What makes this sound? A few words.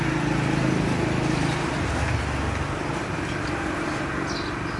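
background rumble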